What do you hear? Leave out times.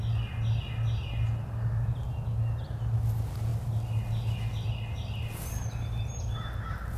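Crows cawing in several short runs of harsh, evenly spaced calls, over a steady low hum.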